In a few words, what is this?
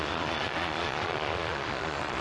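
jet airliner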